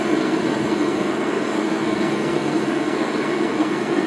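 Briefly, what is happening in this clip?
Handheld smoking gun's small fan motor running steadily as it pushes smoke through its hose into a covered bowl.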